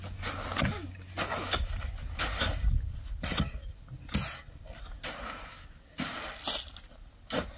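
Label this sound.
knocks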